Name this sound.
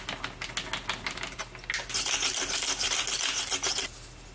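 knife chopping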